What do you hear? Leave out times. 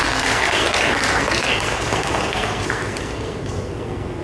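Applause from many hands clapping.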